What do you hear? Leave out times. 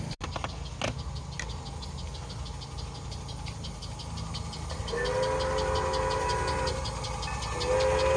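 Large-scale garden railway trains running past: a steady low rolling rumble of the model trains on the track, with a fast, even high ticking.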